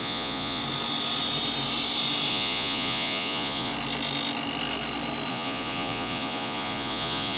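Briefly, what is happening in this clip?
The abrasive wheel of a MagnaMatic Mag8000 blade sharpener grinds a new 30-degree cutting edge onto a steel curved mulching mower blade, making a steady harsh grinding over the motor's hum.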